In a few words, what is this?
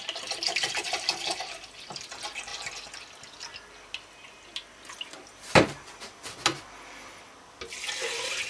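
liquid pouring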